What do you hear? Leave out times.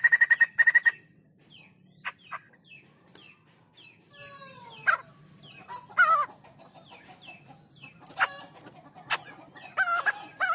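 White-crested laughingthrush calling.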